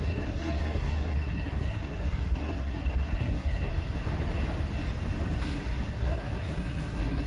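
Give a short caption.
BNSF intermodal freight train's well cars, loaded with trailers and double-stacked containers, rolling past on steel wheels: a steady heavy rumble of wheels on the rails.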